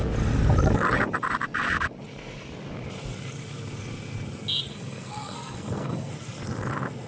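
Motorbike riding noise, engine and wind rumble, that drops away about half a second in to a quieter steady hum, with a short loud buzzing sound about a second in.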